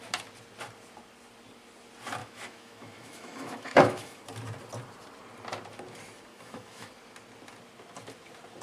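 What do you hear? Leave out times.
Plastic parts of a Lorenzetti Jet Turbo electric shower being handled and twisted back together: scattered light clicks and knocks of plastic on plastic.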